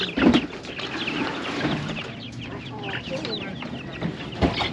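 A crowd of chickens clucking and chirping together, many short high calls overlapping without a break. There is a low thump about half a second in and another near the end.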